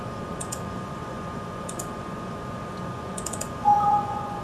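A few sharp clicks at a computer, then, about four seconds in, a short Windows alert chime as a 'file already exists, replace it?' confirmation dialog pops up.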